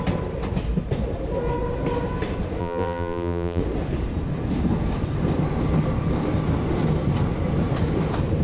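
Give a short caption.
Passenger train running: a steady rumble with the clickety-clack of wheels over rail joints.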